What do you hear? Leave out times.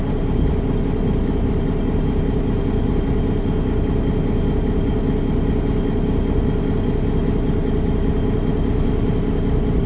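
MAN NG 313 articulated bus's six-cylinder diesel engine running steadily, a constant low drone with no change in revs.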